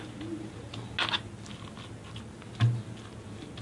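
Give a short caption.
A spoon clicking and scraping against a plastic container and plate while spooning out radish filling and spreading it on dough: a few light, scattered clicks.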